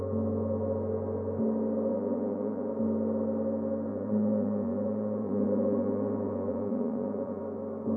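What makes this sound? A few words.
gong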